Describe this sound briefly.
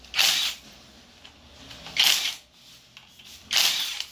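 Power tool spinning off the bus-bar nuts of a hybrid battery pack one after another.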